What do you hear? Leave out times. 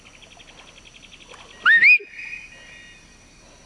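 Rainforest wildlife calls over a steady high-pitched hum.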